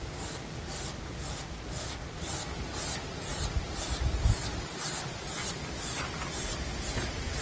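Knife blade being stropped on a leather belt pulled taut, a soft swish with each stroke at about two strokes a second. A short low rumble comes about halfway through.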